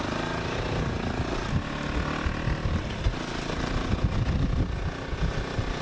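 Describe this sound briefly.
Four-wheeler (ATV) engine running under way across rough grass.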